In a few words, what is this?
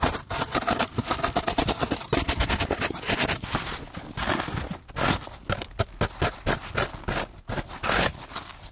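snow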